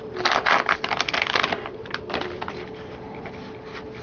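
Plastic wrapper of a baseball card pack crinkling as it is torn open and pulled off, loud for about the first second and a half. Then only faint ticks and rustles as the cards are handled.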